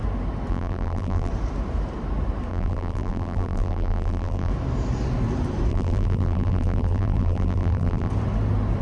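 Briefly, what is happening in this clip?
Car being driven.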